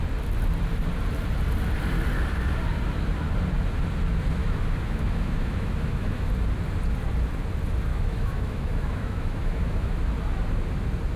SPOT-Taipei Film House, Taipei - Environmental sounds
Environmental sounds, walking on the Road, Traffic Sound, Binaural recordings, Zoom H4n+ Soundman OKM II
6 February 2014, 14:18